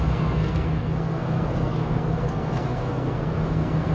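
Steady low hum and noise of a large indoor warehouse airsoft arena, with a few faint clicks about two to three seconds in.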